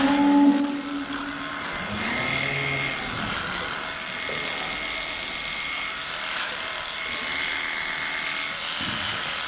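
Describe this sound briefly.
Electric livestock clippers buzzing as they trim the hair of a cow's tail switch, over steady barn machinery hum. Cows moo now and then.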